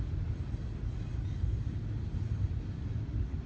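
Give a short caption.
BNSF double-stack intermodal freight train rolling past, the wheels of its container cars on the rails making a steady low rumble.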